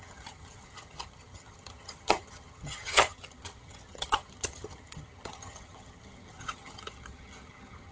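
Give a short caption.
A cardboard trading-card booster box handled and opened by hand: scattered clicks and taps of fingers and cardboard flaps, a few of them louder snaps, over a low steady hum.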